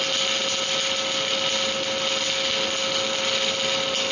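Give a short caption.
Stick-welding arc on stainless steel burning continuously as a vertical-up cover pass is laid: a steady crackling hiss without breaks, with a steady whine underneath.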